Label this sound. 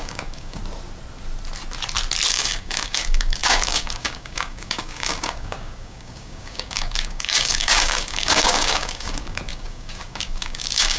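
foil wrapper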